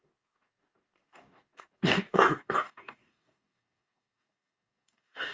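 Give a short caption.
Close-up mouth noises of a person eating chicken and rice: short separate bursts of smacking and chewing.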